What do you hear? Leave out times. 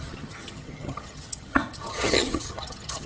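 Close-up eating sounds of a large sauce-soaked blood sausage: wet chewing, lip smacking and squelching as the casing is torn apart by hand and bitten, in irregular bursts.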